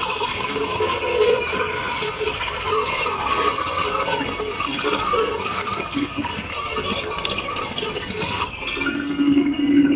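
Tractor's diesel engine running under way, with rattling. About eight and a half seconds in, a steady lower drone comes up and the sound grows louder.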